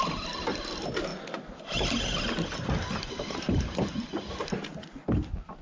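Spinning reel being cranked to bring in a hooked fish, its gears and rotor whirring unevenly. Several sharp knocks come through, the loudest about three and a half seconds in.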